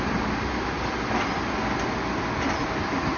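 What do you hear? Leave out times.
Rotopress garbage truck running steadily while bulky waste is loaded into its rear.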